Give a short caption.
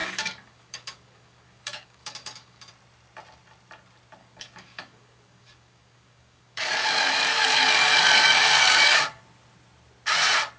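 Cordless drill driving screws into a wooden boom to fix antenna elements in place.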